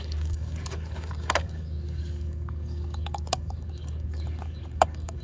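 A few sharp plastic clicks and taps as a floating centre cap is handled and pressed by hand into the centre bore of an alloy wheel, the loudest about four and a half seconds in as it is pushed home. A steady low hum runs underneath.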